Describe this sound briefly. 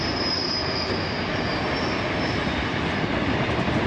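Pacific National freight train led by NR, DL and NR class diesel-electric locomotives passing close.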